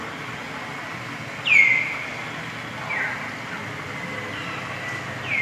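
A bird calling: three whistled notes, each sweeping down and then holding a steady tone. The loudest comes about one and a half seconds in, the others fainter, over steady low background noise.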